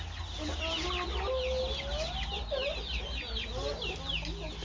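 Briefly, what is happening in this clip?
A flock of chicks peeping in quick high chirps.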